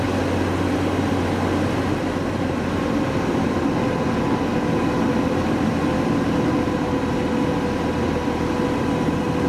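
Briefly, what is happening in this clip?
Mercedes-Benz W124 driving at a steady pace, its engine and tyre noise heard from inside the car.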